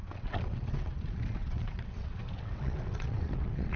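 Wind rumbling on the microphone, a steady low rumble, with faint scattered ticks over it.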